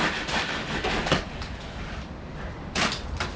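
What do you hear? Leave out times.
Hand tool scraping over a fresh stucco patch on a ceiling in a series of short strokes.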